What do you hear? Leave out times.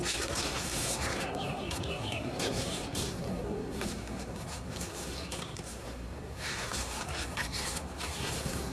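Pages and paper inserts of a handmade junk journal rustling and shuffling as it is flipped through, soft and irregular.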